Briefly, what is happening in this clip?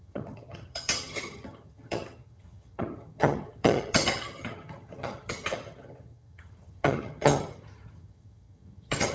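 Irregular metal clicks and clinks of a 3/4-inch wrench being worked on the clamp bolt of a BeadBuster bead breaker mounted on an ATV wheel rim.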